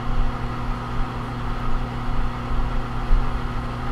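A steady low hum, even throughout, with no distinct clicks or knocks.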